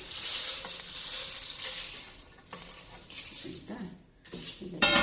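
Roasted dry red chillies, dal and peppercorns being tipped and pushed from a steel plate into a steel mixer-grinder jar: a dry rustling patter that comes in waves. About five seconds in, a loud metallic clink of steel on steel that rings on briefly.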